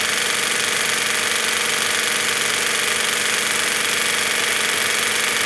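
Electric sewing machine running at a steady speed, stitching a seam through layers of cotton fabric.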